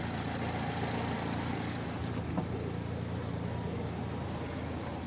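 2007 Chevy Cobalt Sport's four-cylinder engine idling steadily and sounding healthy.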